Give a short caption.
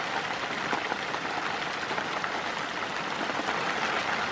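Steady rain falling.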